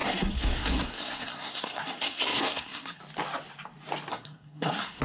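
Clear plastic wrapping crinkling and tearing as it is pulled off a small cardboard accessory box, in irregular rustles with small clicks. Two sharp knocks near the end.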